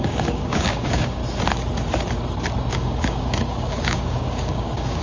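Plastic stretch wrap crinkling and crackling in quick, irregular snaps as it is cut and pulled off a shipping pallet, over a low steady rumble.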